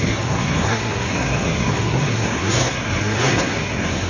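Several enduro dirt bike engines revving up and down over a crowd of spectators talking and calling out.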